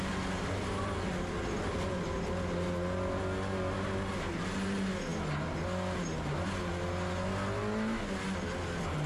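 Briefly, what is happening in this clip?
Lexus IS200 rallycross car's engine heard from inside the cockpit at racing speed.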